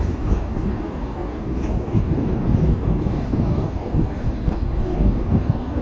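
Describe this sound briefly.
A TER 2N PG double-deck electric multiple unit pulls out and runs past close by. Its wheels rumble and click over the rail joints and points.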